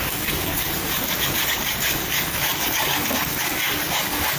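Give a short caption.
Tap water pouring in a steady stream onto a large wahoo on a wooden cutting board as it is washed.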